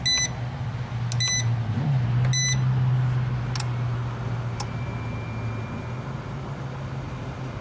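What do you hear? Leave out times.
DeWALT DXAEC80 battery charger's control panel beeping as its buttons are pressed.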